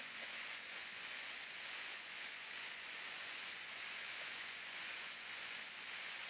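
Dense chorus of cicadas: a steady, high-pitched shrill hiss that runs without a break.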